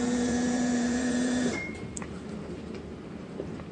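Electric seat-lift motor of a powered wheelchair humming steadily as the seat lowers, stopping about one and a half seconds in, with a faint click soon after.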